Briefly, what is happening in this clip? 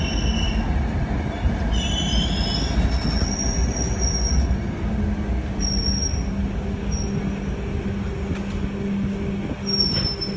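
ÖBB class 4020 electric multiple unit braking to a stop: the whine of its nose-suspended (Tatzlager) traction motors and gearing falls steadily in pitch over a heavy rumble as it slows.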